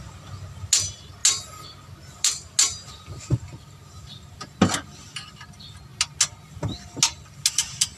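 Irregular sharp metallic clinks and clicks of a socket wrench and long extension bar being worked onto bolts among the rocker arms of a Mitsubishi L300 diesel cylinder head, metal tapping on metal about a dozen times.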